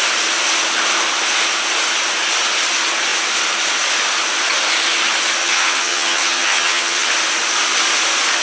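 Steady hiss with a faint low hum, the background noise of an indoor recording, with a few faint ticks from chewing pizza.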